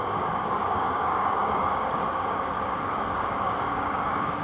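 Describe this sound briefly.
Interior running noise of a Siemens S200 light-rail car in motion: a steady rush and rumble of wheels on rail with a few faint steady tones, growing somewhat louder over the stretch.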